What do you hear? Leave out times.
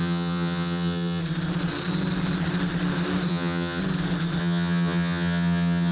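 An SK450 Deadcat quadcopter's Sunnysky 980kv brushless motors and propellers buzz steadily in flight, heard close up from a camera mounted on the craft.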